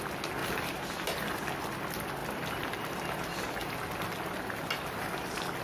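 Beef tripe curry simmering and bubbling in a pan as a spatula stirs through it. There are two sharp clicks of the spatula against the pan, one about a second in and one about five seconds in.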